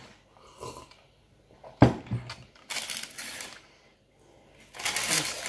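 A sharp knock about one and a half seconds in, like a mug set down on a table. Then paper wrapping rustles in two spells, the second near the end.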